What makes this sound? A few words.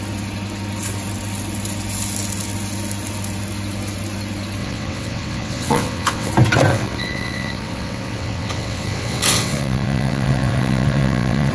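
air fryer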